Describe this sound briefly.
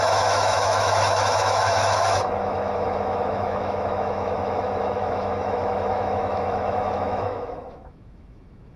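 Draper Storm Force belt and disc sander grinding a wooden piece on its belt, loud over the motor hum.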